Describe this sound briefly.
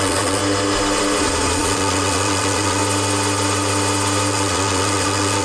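WM18 milling machine's spindle motor running steadily, spinning an edge finder in the chuck, with a constant hum and a steady whine.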